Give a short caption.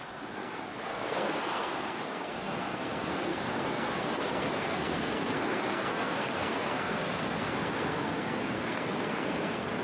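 Ocean surf.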